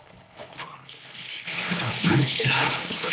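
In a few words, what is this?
water tap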